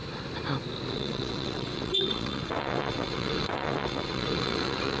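Yamaha NMAX scooter running along a rough road with steady engine and road noise, and a vehicle horn sounding: a short toot about two seconds in, then two longer honks about a second apart.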